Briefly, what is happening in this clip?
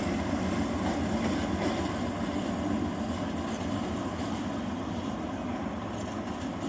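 China Railway DF4B diesel-electric locomotive running light, its V16 diesel engine drumming steadily.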